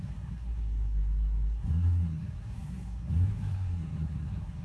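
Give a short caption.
Dodge Durango SRT 392's 6.4-litre HEMI V8 idling in park, heard from inside the cabin.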